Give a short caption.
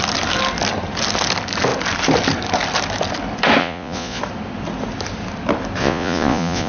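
Unboxing handling noise from a headphone case, box and packaging.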